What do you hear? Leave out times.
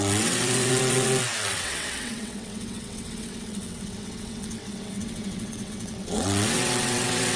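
Small engine of a multi-tool pole chainsaw idling.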